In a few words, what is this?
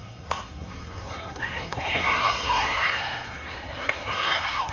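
softball bat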